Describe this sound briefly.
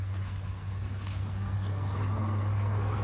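Outdoor ambience: a steady low hum from a distant vehicle engine, with a steady high insect buzz above it.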